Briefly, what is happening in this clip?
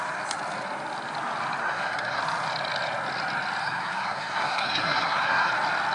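Supermarine Spitfire PR.XI's Rolls-Royce Merlin V12 engine running at low taxiing power, a steady propeller-driven drone.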